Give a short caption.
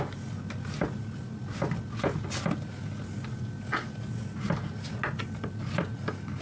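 Chef's knife slicing a zucchini into rounds on a wooden cutting board: a string of sharp knocks as the blade meets the board, irregular, coming in quicker runs at times. A steady low hum sits underneath.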